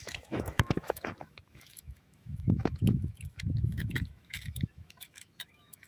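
Metal spoon lure and its hook clinking and rattling in irregular light clicks as fingers work the hook free from a catfish's mouth, with a few dull handling thumps in the middle.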